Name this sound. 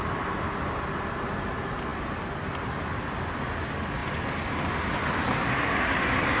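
traffic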